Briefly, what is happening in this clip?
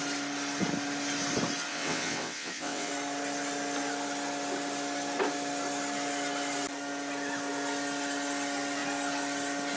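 Gravity-feed air spray gun hissing as it sprays finish onto pine wood, over a steady machine hum, with a few sharp clicks.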